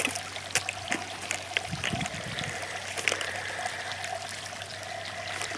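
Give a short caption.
MRE flameless ration heater fizzing faintly and steadily, reacting weakly in the cold and barely warm, with light crinkling of a plastic ration pouch being handled and small clicks scattered through.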